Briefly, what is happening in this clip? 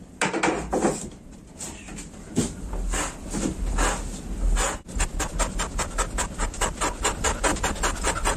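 A man panting hard from exertion during continuous pull-up-bar and dip exercises.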